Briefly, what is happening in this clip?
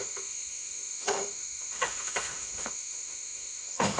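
Steady, high-pitched insect chorus, with scattered sharp knocks and taps throughout.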